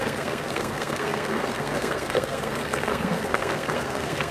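Braised kimchi and pork simmering in its pan: a soft, steady bubbling with faint small pops.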